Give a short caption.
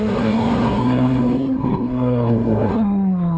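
Honda Civic VTi rally car's four-cylinder engine at high revs under load, heard from inside the stripped, caged cabin.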